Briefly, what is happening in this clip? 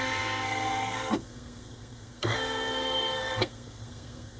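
Baby Lock Ellure Plus embroidery unit driving the hoop in six short motor runs with brief pauses between, tracing the outline of the embroidery area to check the design's placement on the fabric.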